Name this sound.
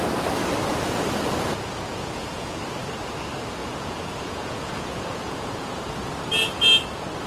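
river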